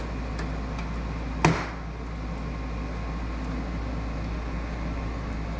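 C8 Corvette front bumper grille insert being pulled out of its opening by hand: one sharp click about one and a half seconds in, a few faint ticks before it, over a steady low hum.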